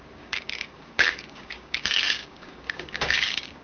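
Plastic pill bottles handled on a table: a sharp click about a second in, then tablets rattling in a bottle in two short shakes.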